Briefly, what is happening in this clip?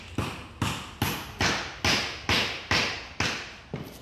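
Hammer blows on wood.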